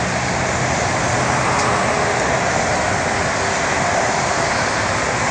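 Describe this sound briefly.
Steady road traffic noise from a busy highway.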